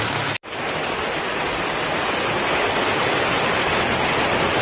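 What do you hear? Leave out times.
Torrential rain pouring steadily, a dense even hiss.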